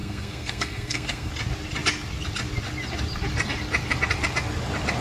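Mallard ducks giving short, soft scattered calls, bunching up about three and a half to four and a half seconds in, over a low steady hum.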